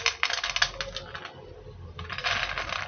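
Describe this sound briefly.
Dry-roasted soybeans rattling and clicking as a hand rakes through a heap of them.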